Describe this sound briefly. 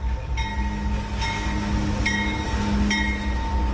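Diesel-hauled CSX work train passing close by.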